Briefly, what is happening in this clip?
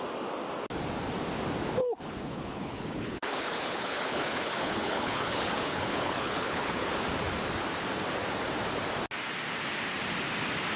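Ocean surf breaking and washing, a steady rushing noise.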